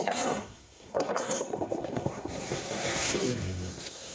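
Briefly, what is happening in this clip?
Metal tyre levers clinking and clattering against each other as they are pulled out of a fabric tool pack and put down on a wooden table, with the pack rustling.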